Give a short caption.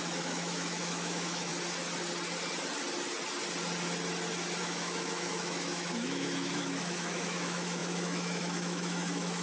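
The oscillating knife of a MISSILECNC M5S CNC cutter running as it cuts shapes out of a printed sheet.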